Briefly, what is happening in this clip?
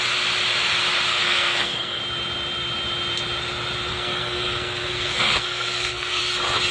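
High-velocity forced-air dog dryer switched on.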